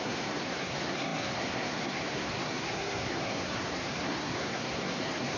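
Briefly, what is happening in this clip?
Steady rush of a waterfall pouring down a rocky cascade into a pool.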